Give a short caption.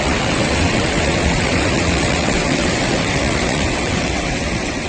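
Floodwater rushing fast along a street, a steady loud rush of turbulent water.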